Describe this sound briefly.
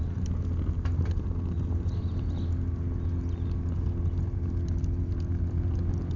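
Steady low drone of a small boat's engine running out on the water, with a few short, high bird calls over it.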